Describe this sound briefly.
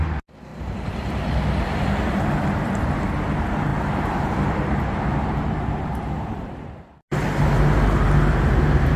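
Road traffic passing close by on a highway: cars and other motor vehicles drive past one after another, the engine and tyre noise swelling and fading with each. The sound breaks off abruptly several times.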